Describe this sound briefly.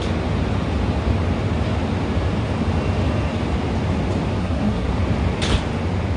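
Steady airport-apron ambience heard from an open-air terrace: a low, unsteady rumble with hiss over it.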